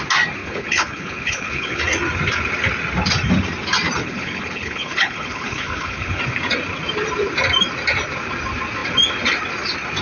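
Goods trucks crossing a level crossing at low speed, their diesel engines running, with scattered clanks and rattles as the truck bodies jolt over the rails.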